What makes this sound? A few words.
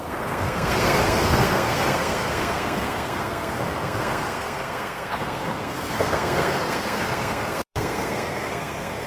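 sea waves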